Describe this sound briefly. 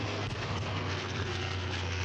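Radial piston engines of World War II twin-engine bombers (a B-25, a Lockheed C-60 Lodestar and an A-26 Invader) droning overhead on a low formation pass: a steady, loud, deep engine hum.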